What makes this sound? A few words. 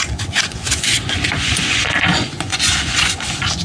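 heat gun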